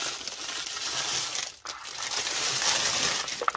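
Crinkly packaging wrap being crumpled and pulled off by hand: a loud, dense crackling, with a brief pause about one and a half seconds in, that eases off near the end.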